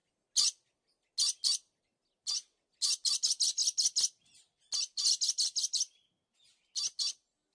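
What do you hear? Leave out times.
Parrot calls.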